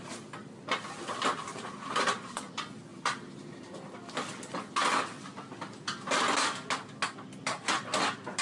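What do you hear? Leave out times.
Aluminium ladder clanking and rattling in irregular sharp metallic knocks as it is shifted into place and climbed, with quieter gaps between bursts of knocks.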